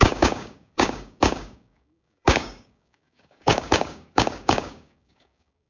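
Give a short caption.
Pistol shots fired in quick strings of two to six with short pauses between, as shooters work through a practical shooting course.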